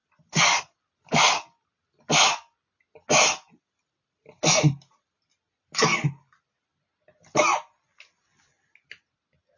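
A man sneezing seven times in a rapid fit, roughly one sneeze a second, from dust in his nose.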